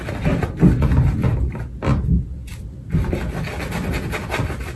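Badger-hair shaving brush worked over a bearded face, its bristles rubbing and scratching through wet shaving lather in faint, quick, irregular strokes.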